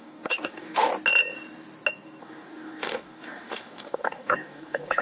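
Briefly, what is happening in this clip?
Cast-iron weight plates clinking and knocking against each other and the threaded steel rod as they are handled, in a string of sharp metallic clinks, each with a short ring.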